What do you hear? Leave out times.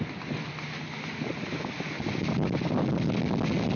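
Motorised outrigger boat under way at sea: engine running, with water rushing and splashing along the hull and outriggers and wind buffeting the microphone.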